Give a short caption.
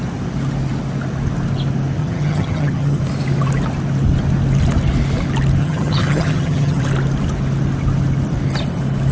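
Shallow sea water lapping and splashing around a wader's legs, with small scattered splashes, over a steady low hum.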